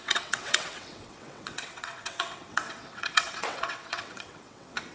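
Hex key turning a screw on a plunge saw's base plate: faint, irregular small metallic clicks and ticks as the key is seated and turned, a quick cluster in the first second and more spread through the middle.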